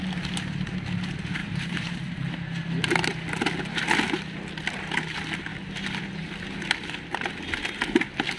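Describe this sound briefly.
Dry leaves and a nylon fish net crackling and rustling as hands work small tilapia out of the net and drop them into a plastic basin, with scattered light knocks. A steady low hum runs underneath much of it.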